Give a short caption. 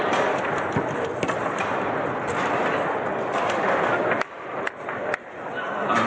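Table-football game in play: sharp clacks and knocks of the ball and rod-mounted figures over a steady din of voices in a large hall.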